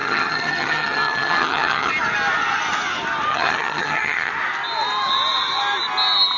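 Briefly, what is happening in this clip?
Stadium crowd noise, many voices talking and shouting at once at a football game.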